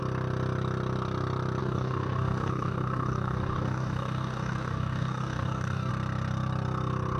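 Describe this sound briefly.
The engine of a motorized outrigger boat (bangka) running at a steady, even speed.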